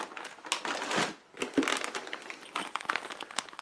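Clear plastic parts bags crinkling and rustling as they are handled, with small clicks throughout.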